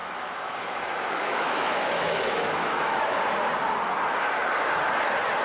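A road vehicle passing close by at speed: tyre and road noise swelling over the first two seconds, holding, then easing off near the end.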